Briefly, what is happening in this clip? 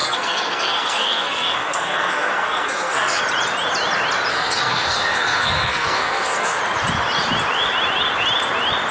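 Small birds singing in the park trees: many rapid, repeated trills and chirps over a steady background hum of distant ambient noise.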